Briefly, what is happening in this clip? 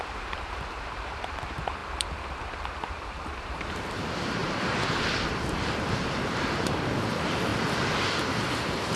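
Steady rushing of a mountain torrent.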